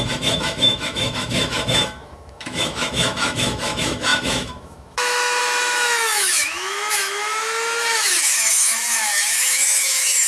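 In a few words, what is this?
file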